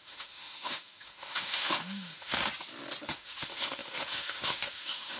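Hands unpacking and handling small tools and their packaging: irregular rustling with scattered sharp clicks and knocks.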